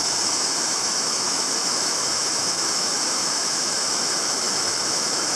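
Waterfall: water pouring steadily over rock ledges, a constant rushing hiss strongest in the high end.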